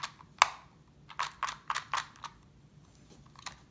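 Rubik's Clock puzzle clicking as its wheels are turned and pins pushed by hand: a few sharp clicks in the first second, a quick run of clicks around the middle, then a couple of faint ones.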